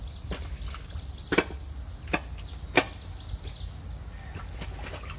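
A hand digging tool chopping into mud in a drain: a few separate sharp knocks, the two loudest about a second and a half and three seconds in.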